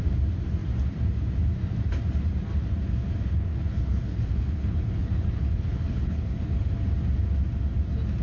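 Cabin noise of a Boeing 787-8 moving on the ground, heard at a window seat beside its Rolls-Royce engine: a steady, deep rumble.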